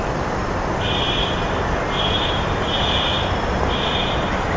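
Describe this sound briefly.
Steady city background noise of distant traffic.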